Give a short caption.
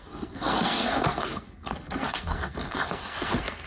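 A cardboard parcel box being opened by hand: the flaps are pulled open and the packaging rustles and scrapes, with scattered sharp clicks of cardboard.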